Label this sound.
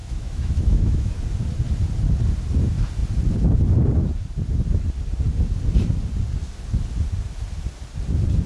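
wind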